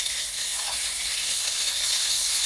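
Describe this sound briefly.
Red wine poured from a bottle into a hot metal pot on a wood-burning stove, hissing and sizzling steadily as it hits the hot metal.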